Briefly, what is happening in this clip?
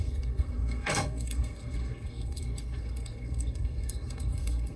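Small plastic clicks and handling noises as a tiny plastic camera accessory and its strap are fitted onto a plastic action figure.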